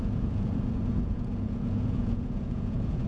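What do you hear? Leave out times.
Inside the cab of a 2007 Chevy Avalanche with its 5.3-litre V8 under way: steady engine and road noise.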